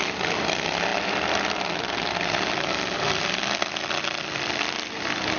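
Several demolition-derby pickup truck engines running at once, their pitch rising and falling as the drivers rev, with a few knocks among them.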